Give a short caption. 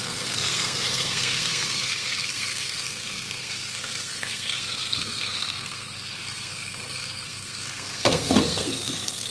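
Fish frying in hot oil in a pan: a steady sizzling hiss.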